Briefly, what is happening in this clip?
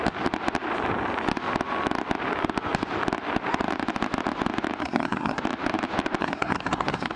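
Aerial fireworks display: a dense, unbroken barrage of shell bursts and crackling, the bangs following one another too fast to count.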